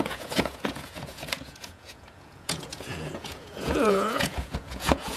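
Cardboard box being opened and handled by hand: flaps pulled back and the box shifted, with scattered knocks, taps and scrapes of cardboard, as a metal fire extinguisher is slid out near the end.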